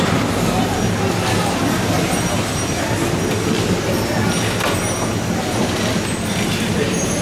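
Steady rolling rumble of wheeled marimba and keyboard-percussion carts being pushed across a hardwood gym floor, with a few faint clicks and knocks, under a murmur of voices.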